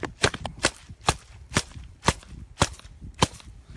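Plastic water bottle knocking down hard on a thin sheet of pond ice, about two sharp cracks a second, nine in all, as the ice starts to split: testing how thick the ice is.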